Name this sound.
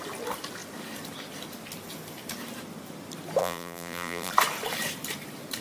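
dog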